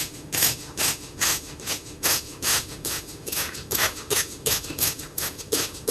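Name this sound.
spray bottle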